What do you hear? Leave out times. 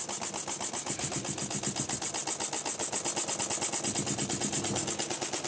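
Scratch-built single-acting horizontal mill-type model steam engine with a spool valve, running on compressed air. It gives a few irregular puffs as it gets going.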